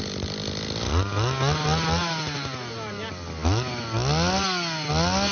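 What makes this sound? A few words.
brush cutter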